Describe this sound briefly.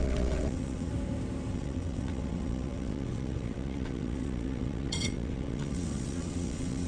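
Car engine and road noise heard from inside the cabin while driving.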